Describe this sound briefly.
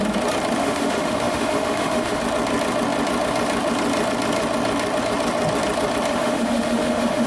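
Bernina 7 series sewing machine running continuously in free-motion stitching, the needle going up and down rapidly through water-soluble fleece. The motor's pitch shifts slightly now and then as the stitching speed changes.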